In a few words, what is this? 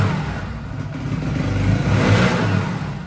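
motorcycle engine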